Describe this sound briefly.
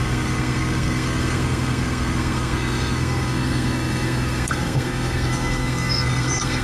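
Audi 3.0 TDI V6 diesel engine running steadily, held at about 2,500 rpm to push exhaust flow through a freshly cleaned diesel particulate filter while its differential pressure is read.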